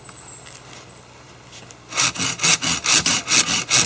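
A coarse-toothed SOG folding saw cutting through a hard wooden hiking staff. It starts about halfway in with quick, even rasping strokes, around five a second.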